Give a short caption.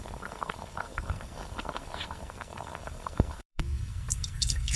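A pot of abgoosht (lamb broth) cooking over a wood fire, with a steady scatter of small pops and crackles.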